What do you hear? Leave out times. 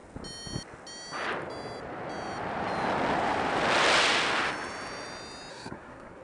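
Wind buffeting the microphone of an action camera carried by a paraglider pilot in flight, rising and falling in gusts.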